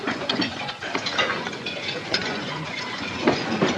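Tableware clattering at a crowded supper: scattered clinks and knocks of plates, bowls and cutlery, with a low murmur of voices.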